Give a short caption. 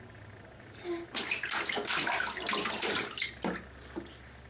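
A baby slapping the bathwater in a plastic baby tub with her hands.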